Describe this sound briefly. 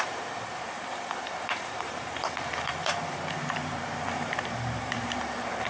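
A small screwdriver tightening a screw into the hard plastic leg joint of a toy robot T-rex: quiet, sharp clicks and ticks at irregular intervals.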